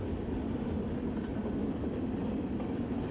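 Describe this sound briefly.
Norfolk Southern diesel freight locomotive's air horn sounding five blasts for a grade crossing, the first two long, over the low running of its engine.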